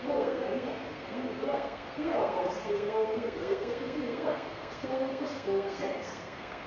Stockholm Cityterminalen, Sweden - Stockholm main station
Main train station. People walking with luggage. Traffic announcement.
Recorded with Zoom H2n, 2CH, deadcat, handheld.
21 February 2019, 09:39